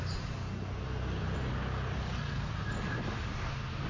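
Road traffic on a city street: a steady, loud engine-and-tyre rumble that swells slightly around the middle.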